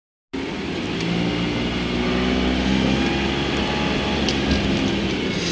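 Dead silence for the first half second, then the steady hum of a car's engine and road noise heard from inside the cabin, with a few light ticks near the end.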